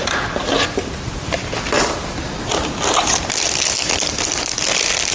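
Light knocks and scrapes as a plastic packaging tray is lifted out of a cardboard box, then loud crinkling of a clear plastic bag being handled and opened from about three seconds in, as the radio's antenna is unwrapped.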